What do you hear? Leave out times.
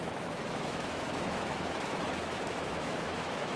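Lockheed P-38F Lightning's twin Allison V-1710 liquid-cooled V-12 engines running steadily together on a ground run.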